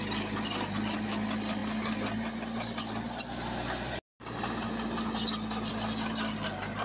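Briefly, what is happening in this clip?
Diesel engine of heavy earthmoving machinery running steadily under load, with scattered metallic clanks and rattles.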